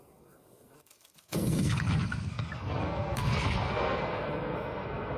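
M136E1 AT4 CS recoilless anti-tank launcher firing: a single sudden, very loud blast about one and a half seconds in, followed by a long rumbling echo. A second sharp crack about two seconds later marks the round hitting the target tank.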